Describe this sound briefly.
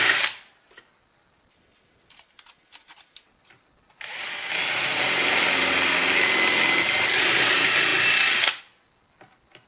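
Stanley Fatmax cordless drill drilling out rivets in a plastic heater housing.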